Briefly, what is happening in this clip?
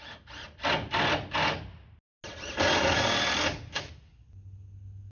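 Power drill driving screws.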